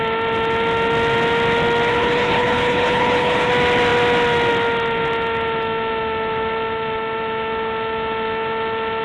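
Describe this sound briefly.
RC airplane's motor and propeller heard from on board the plane.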